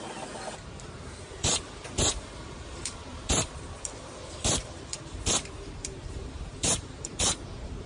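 Spray paint hissing out in seven short puffs, each a fraction of a second and roughly a second apart, coating a small masked plastic model part.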